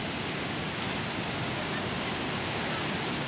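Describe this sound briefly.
Sea surf breaking and washing up the beach.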